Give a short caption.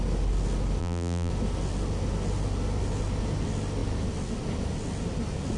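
Truck engine running low and steady, heard from inside the cab as the truck rolls slowly over wet pavement, with an even hiss of rain and tyre spray over it.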